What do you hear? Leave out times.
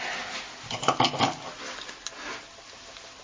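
Small metal clicks and clinks of a Kwikset lock cylinder being taken apart by hand as its retaining clip and cam are worked off.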